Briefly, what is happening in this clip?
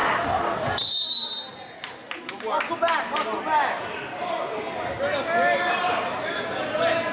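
Many voices of spectators chattering in a gym that echoes.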